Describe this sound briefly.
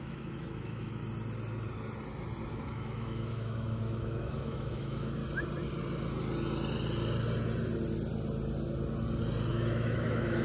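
Scag Tiger Cat II zero-turn mower's V-twin engine running steadily at mowing speed with the deck cutting grass.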